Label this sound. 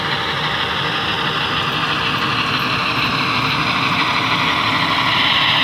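model train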